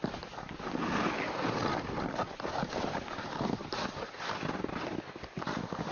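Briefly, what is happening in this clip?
Snowboard sliding and carving through snow, the edge scraping in irregular surges, with wind rushing over the microphone.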